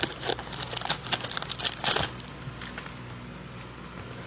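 Foil wrapper of a Panini Prizm basketball card pack crinkling as the cards are pulled out and handled. It goes quiet a little over two seconds in.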